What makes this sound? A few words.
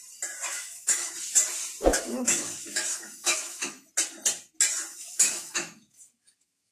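vegetable cutting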